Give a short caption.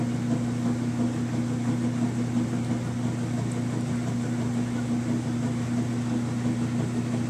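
Steady machine hum with a low droning tone, like a fan or air-conditioning unit running in a small room.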